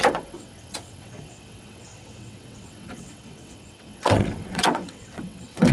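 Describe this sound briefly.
Heavy clunks and knocks from a pickup tailgate being worked.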